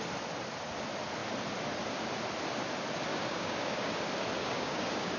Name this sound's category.
Soundscapes > Nature